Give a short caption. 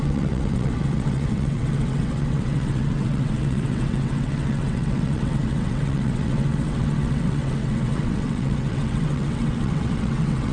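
Small helicopter in flight heard from inside the cabin: the engine and rotor give a loud, steady drone with a strong low hum under a constant rushing noise.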